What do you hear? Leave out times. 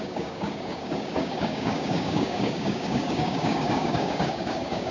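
Diesel OHE inspection car passing slowly on the track.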